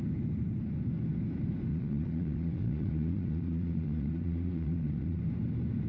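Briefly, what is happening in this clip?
Steady, loud low-pitched cabin noise inside a Boeing 737-800 in flight, from its CFM56-7B turbofan engines and the airflow past the fuselage, heard from a window seat over the wing. A few faint steady whining tones sit above it.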